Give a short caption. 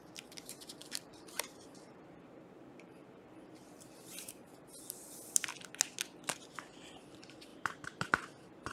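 Trading cards and plastic card holders being handled: scattered light clicks, scrapes and soft plastic rustles.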